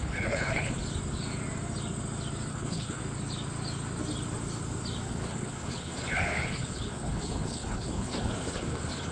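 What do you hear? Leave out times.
Dorset sheep bleating now and then.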